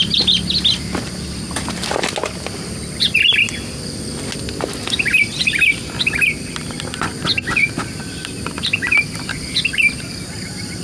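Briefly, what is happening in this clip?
Sooty-headed bulbuls calling.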